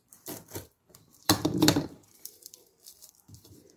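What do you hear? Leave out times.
Utility knife blade cutting through a self-adhesive Velcro strip on a plastic cutting board, in a few short scraping cuts.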